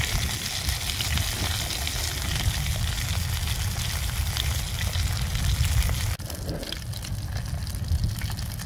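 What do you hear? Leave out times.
Fish frying in hot oil in a non-stick pan on a portable gas stove: a steady sizzle full of fine crackles over a low rumble.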